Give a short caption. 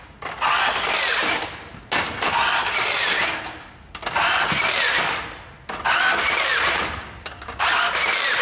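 RT-280 battery-powered rebar tying machine tying rebar intersections one after another.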